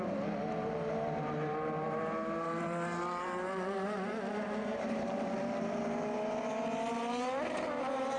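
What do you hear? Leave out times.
Super GT race cars lapping a wet track, several engines heard at once, their pitch rising and falling through throttle and gear changes as they pass.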